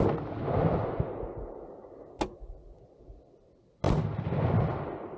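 Two rifle shots about four seconds apart from a CQ-A M4-style carbine in .223 Remington, each followed by a long echo that dies away over a couple of seconds. A single sharp click falls between them.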